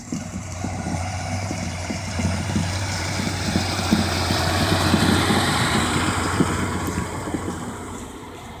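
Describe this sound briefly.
John Deere tractor running under load as it pulls a three-axle silage trailer past over maize stubble, with a steady low engine hum and trailer rattle.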